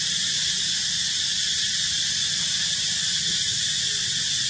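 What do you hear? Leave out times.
A continuous, high-pitched insect drone, such as a chorus of cicadas, holding a steady level throughout.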